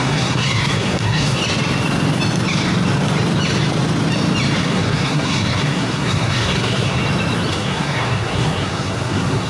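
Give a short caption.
Outdoor ambience of many small birds chirping in short high calls, over a steady low hum.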